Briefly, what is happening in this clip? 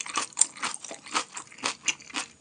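Close-miked chewing of boiled pork and kimchi: a dense, irregular run of wet mouth clicks and smacks.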